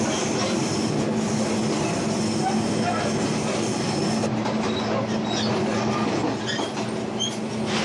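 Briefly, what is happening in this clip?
A moving passenger train heard from on board: a steady loud rumble and hum of the running carriage, with wheel clatter on the rails.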